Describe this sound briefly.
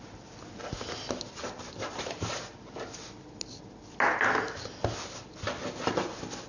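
Hands rolling and pressing soft brioche dough into ropes on a stone countertop.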